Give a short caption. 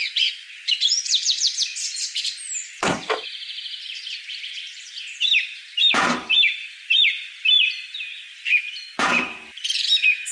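Birds chirping.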